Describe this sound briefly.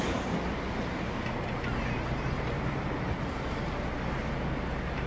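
Wind buffeting the microphone on a boat at sea, over the boat's steady low engine hum.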